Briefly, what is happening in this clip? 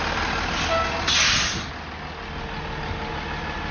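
Diesel engine of a 2009 Capacity yard spotter truck running.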